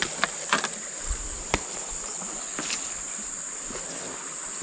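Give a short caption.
Steady high-pitched insect drone, with scattered sharp clicks and knocks and a few low thumps.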